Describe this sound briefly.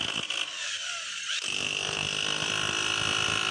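Corded electric chipping hammer rapidly chipping hardened concrete off the steel bucket of a Case 580 backhoe loader, with a steady high motor whine over the hammering.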